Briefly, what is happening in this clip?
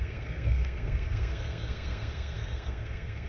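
Mk3 Toyota Supra's 1JZ-GTE VVT-i turbocharged inline-six pulls away from a standstill with a sudden jump to a loud, deep exhaust rumble.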